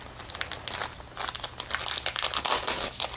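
Thin clear plastic bag crinkling and crackling as it is slit with a utility knife and pulled open, a quick run of small crackles starting about a second in.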